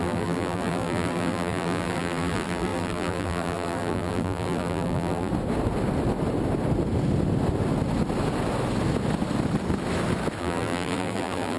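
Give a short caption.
Steady wind rush buffeting the microphone of a camera on a moving Ducati Multistrada motorcycle, with the bike's V-twin engine running underneath at road speed.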